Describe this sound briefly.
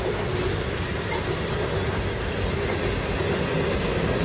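A mixed freight train's cars rolling past at close range: a steady, loud rumble of steel wheels on the rails, with a running clatter of wheel clicks.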